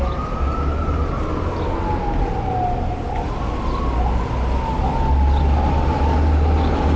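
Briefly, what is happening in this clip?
Emergency vehicle siren wailing.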